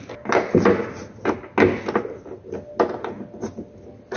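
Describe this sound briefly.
Irregular clicks and knocks of hands fitting a reversing camera and its bracket into a car's number-plate recess.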